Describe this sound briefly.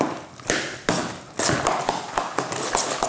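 Wire potato masher stirring thick mashed potato and celeriac in a stainless steel saucepan.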